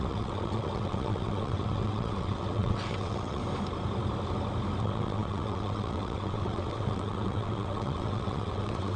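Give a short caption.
A vehicle engine idling with a steady low hum.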